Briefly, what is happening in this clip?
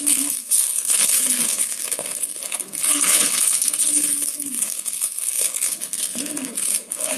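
Foil wrappers of Bowman Draft trading-card packs being torn open and crumpled by hand, crinkling and crackling continually.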